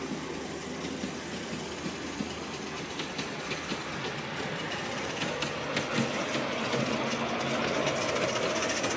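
A ride-on miniature locomotive and driving truck running along a raised track, its wheels clicking over the rail joints. The clicking grows louder as the train comes closer and passes.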